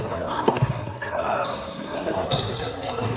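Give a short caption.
A basketball game in an echoing sports hall: the ball bouncing on the hardwood court and players calling out, with short sharp impacts and indistinct voices throughout.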